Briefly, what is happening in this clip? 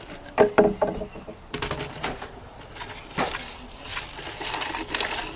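Heavy sawn cedar cants knocking and scraping against each other as they are shifted by hand.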